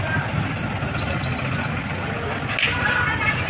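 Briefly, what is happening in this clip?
Long curved knife chopping into palmyra palm fruits (ice apples) to open them: four sharp chops.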